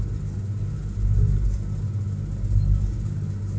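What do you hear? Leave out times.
Soviet-built hydrofoil's diesel engines running at cruising speed: a steady low drone heard from inside the passenger cabin.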